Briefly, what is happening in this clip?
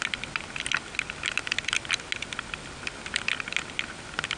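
Rain: raindrops striking close to the microphone in many irregular sharp taps, over a faint hiss of rainfall.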